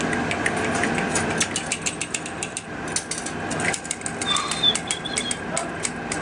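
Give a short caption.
Beagle puppies whining in short, high-pitched squeaks.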